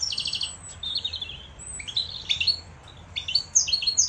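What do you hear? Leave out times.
European goldfinches singing: bursts of quick, high twittering chirps and trills, phrase after phrase with short pauses between.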